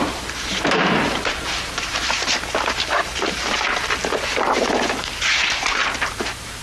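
A door closing about half a second in, followed by scattered footsteps and small knocks.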